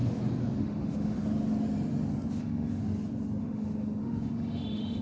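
A steady low mechanical hum, like an engine or motor running, with a short high-pitched tone near the end.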